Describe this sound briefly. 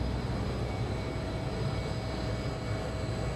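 45 mm monolayer plastic film blowing machine running in production: a steady rush of air and machinery hum, with several steady high whining tones over it.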